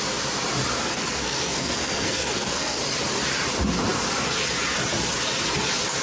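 Handheld shower sprayer running steadily, its water hitting a small dog's wet coat in a grooming tub. A single thump comes about four seconds in, and a short clatter near the end.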